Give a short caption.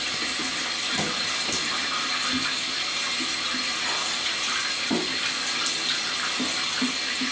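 Water running steadily into a bathtub from a shower hose.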